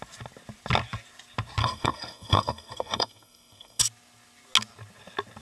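Rubbing, rustling and knocking of wetsuit fabric and dive gear against a body-worn camera, with irregular clicks and a few sharp knocks, the loudest about four and a half seconds in.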